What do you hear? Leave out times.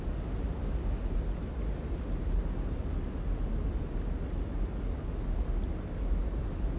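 Steady rush of river water running over the shallows, with a deep low rumble underneath.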